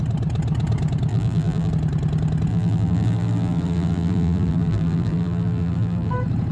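Harley-Davidson Fat Bob 114's Milwaukee-Eight V-twin running through a Vance & Hines full exhaust system, a steady, low, pulsing exhaust note at moderate engine speed.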